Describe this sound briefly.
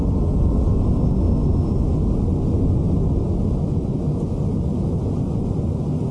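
Bugatti Chiron's quad-turbo W16 at full throttle at very high speed, climbing from under 200 to over 400 km/h: a loud, steady rush of engine, wind and tyre noise that is mostly low-pitched, heard from inside the car.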